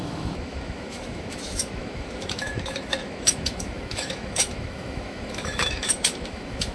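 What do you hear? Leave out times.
Metal pushrods for an air-cooled VW Type 1 engine clinking against each other and the cylinder head as they are handled and fitted.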